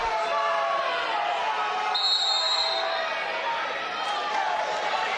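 Arena crowd of many voices yelling and calling out at once, with a referee's whistle blown once for just under a second, about one and a half seconds in, stopping the wrestling for a stalling call.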